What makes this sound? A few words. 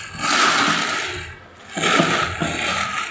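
plastic bag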